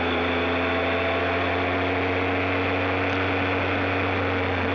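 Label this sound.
motorcycle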